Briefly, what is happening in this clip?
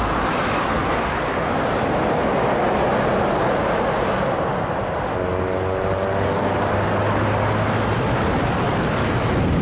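Scania V8 truck under way, its engine running under a dense steady rush of road and wind noise.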